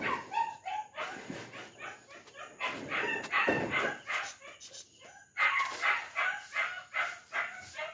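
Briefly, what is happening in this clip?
Two-month-old German shepherd puppy yapping in short, high, repeated barks while it chases a plastic bottle dragged on a string across concrete.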